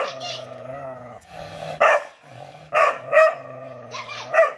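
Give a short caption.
Tan dog barking repeatedly, about eight sharp barks in singles and pairs with short gaps between.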